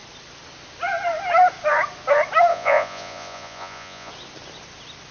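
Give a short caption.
Pack of Basset Fauve de Bretagne scent hounds giving tongue on a rabbit's trail, high yelping barks.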